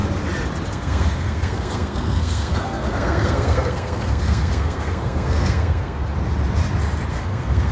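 Freight cars of a CN freight train rolling past: a steady low rumble of steel wheels on the rails.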